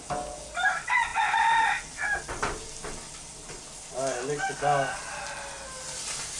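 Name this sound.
rooster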